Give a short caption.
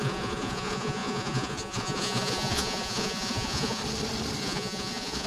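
Steady wind rumble and road noise on a bicycle-mounted camera while cycling along a road, with a few sharp clicks.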